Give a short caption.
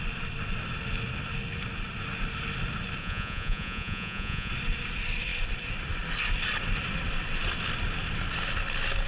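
Wind rushing over the microphone of a bike-mounted action camera as a mountain bike rolls fast along an asphalt road, with a low rumble from the tyres.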